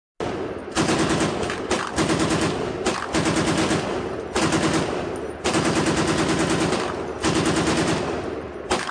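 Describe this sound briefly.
M60 general-purpose machine gun firing 7.62×51 mm NATO rounds from a belt.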